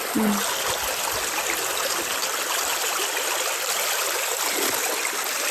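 Waterfall-fed stream flowing steadily, an even rush of running water, with a short voice sound about half a second in.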